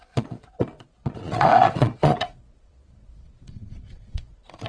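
3D-printed plastic excavator buckets being handled: a few sharp clicks and knocks, a louder scraping rub of plastic lasting about a second, then softer handling noise and a couple more clicks near the end.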